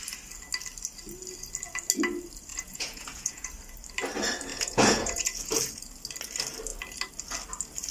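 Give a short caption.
Popping candy crackling and fizzing inside a glass bottle of soda, a dense patter of tiny pops throughout.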